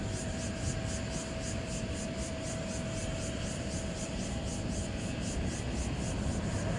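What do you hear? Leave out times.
Boeing 787-9 Dreamliner's jet engines running on the runway.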